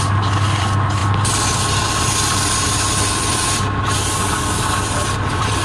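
Sandpaper pressed against a wooden vase spinning on a wood lathe: a steady sanding hiss over the lathe motor's low hum. The hiss breaks off briefly a few times.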